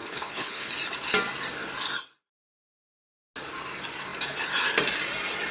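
Metal spoon stirring a thin soy and oyster sauce mixture in a stainless steel pan, scraping and clinking against the pan's base and sides. It comes in two stretches of a few seconds each with a dead-silent gap between, and a sharper clink in each.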